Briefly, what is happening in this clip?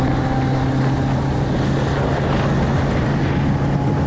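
Outboard motor running steadily at speed, pushing the boat across the water.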